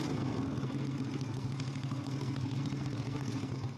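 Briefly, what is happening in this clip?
Daytona 140cc single-cylinder four-stroke in an underbone moped, running through a GL Racing aftermarket exhaust at a steady idle.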